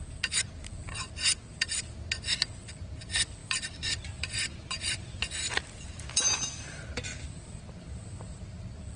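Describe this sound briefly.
A knife whittling a thin bamboo stick.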